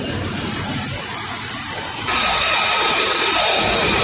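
F-35B's Pratt & Whitney F135 jet engine running at ground idle: a steady rush of noise, with a steady high-pitched whine coming in about two seconds in.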